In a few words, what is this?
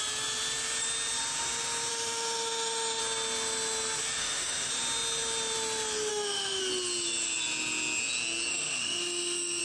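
rotary tool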